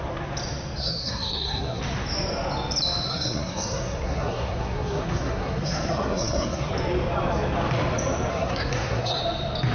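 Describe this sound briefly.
A basketball bouncing again and again on a hardwood gym floor.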